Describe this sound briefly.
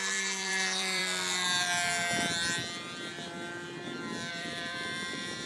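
Small petrol engine of a radio-controlled model plane in flight, a steady drone.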